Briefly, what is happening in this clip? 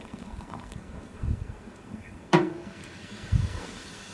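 Copper kettle and metal cooking pots being handled.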